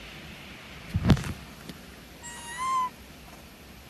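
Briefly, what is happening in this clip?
Young long-tailed macaques giving short, rising coo calls, one after another.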